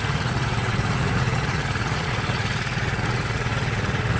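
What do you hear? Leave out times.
New Idea 705 Uni System power unit and Uni Chopper forage harvester running steadily under load while chopping corn silage: a steady low engine hum under an even rushing noise.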